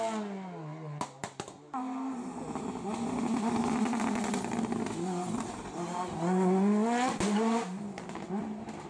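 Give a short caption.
Several race cars going hard up a hill-climb course one after another, engines revving high and dropping in pitch through gear changes and braking as each passes close by.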